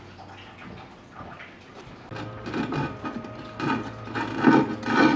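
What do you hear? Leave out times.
Plastic scraper rubbing and scraping along aquarium glass in repeated rough strokes, taking residue off the glass. A few sharp knocks come between the stretches of scraping.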